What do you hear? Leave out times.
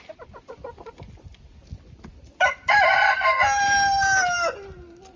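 Chickens clucking softly.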